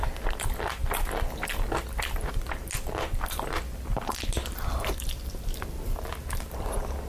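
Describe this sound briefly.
A person eating with her hands: chewing and biting into butter chicken, soft luchi and a chicken drumstick, with many short mouth clicks all through.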